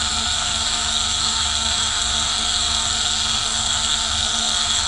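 Brushless DC servo motor belt-driving an 8mm Geneva-style watchmaker's lathe, running at a steady speed with an even hum and a high whine.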